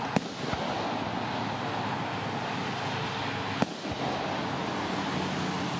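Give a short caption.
Aerial fireworks shells bursting overhead.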